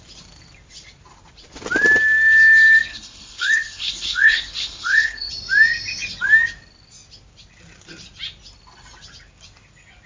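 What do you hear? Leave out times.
Stilts calling.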